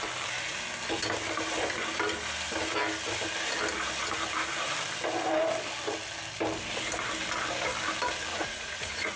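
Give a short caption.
Onions frying in oil in a pressure cooker, stirred with a metal ladle: repeated knocks and scrapes of the ladle against the pot, which rings faintly.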